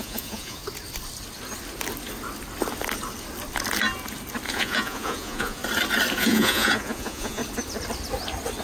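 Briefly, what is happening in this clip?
Chickens clucking while a knife slices through a roasted chestnut-stuffed beef heart on a plate.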